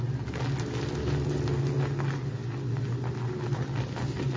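Paratha frying on an iron tawa, sizzling with light crackling clicks as oil is spread over it with a steel spoon, over a low steady hum.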